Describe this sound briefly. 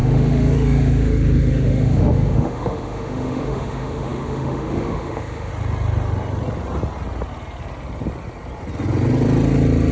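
Motorbike engine and wind noise heard from the pillion while riding.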